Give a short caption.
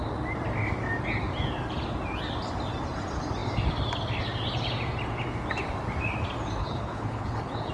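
Great spotted woodpecker nestling calling.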